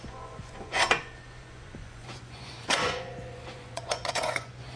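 Steel washers and axle spacers clinking against a mini bike's front axle and hub as they are slid on by hand: several short metallic clinks with a brief ring, a quick cluster of them near the end.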